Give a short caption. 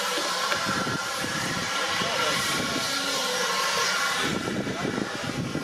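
Fire extinguishers hissing as they are sprayed on a race car fire.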